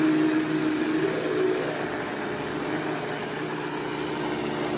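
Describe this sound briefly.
Vitamix blender motor running at speed, a steady whir with its pitch wavering slightly as it blends a thick smoothie of fruit, spinach and yogurt.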